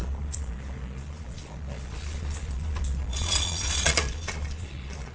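Barber's shears snipping wet hair held between the fingers: a few small metallic snips, busiest about three and a half seconds in, over a steady low hum.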